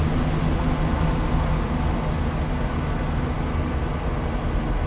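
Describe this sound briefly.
A steady low droning hum, several deep tones held evenly throughout, over a faint hiss.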